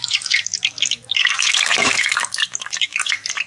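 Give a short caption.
Hot oil sizzling and crackling as chicken-stuffed chilli bajjis deep-fry in a kadai, a dense stream of fine pops.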